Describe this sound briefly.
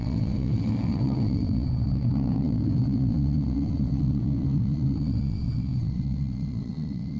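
Radio-controlled model helicopter in flight: a high motor whine that wavers up and down in pitch as it manoeuvres, over a dense low rotor rumble.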